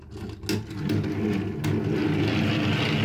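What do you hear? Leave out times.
Small electric motor of a toy train whirring steadily, with scattered clicks.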